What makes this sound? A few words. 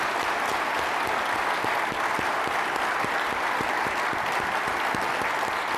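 applause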